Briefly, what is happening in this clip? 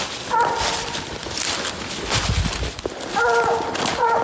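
Coonhound barking treed.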